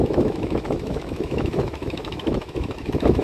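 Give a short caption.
Wind buffeting the microphone on a ship's deck at sea: an uneven rumble with gusts coming and going.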